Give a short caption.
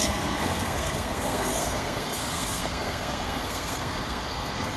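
An electric multiple-unit train running past close by on the rails.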